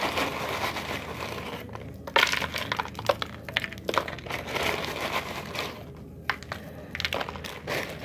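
Clear plastic bag of crushed chips (hot fries, hot Cheetos, jalapeño kettle chips) crinkling in the hands as the crumbs are shaken and pinched out of it, in irregular crackling bursts with short pauses.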